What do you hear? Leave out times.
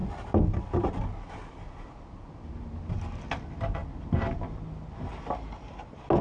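Wooden floorboards being handled and fitted into place, giving a string of irregular wooden knocks and clatters, some sharp and a little ringing.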